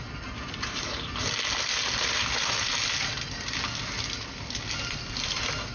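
Paper hamburger wrapper crinkling as the burger is gripped in both hands and bitten into. The rustling is loudest about one and a half seconds in and lasts a couple of seconds, then trails off into lighter rustles.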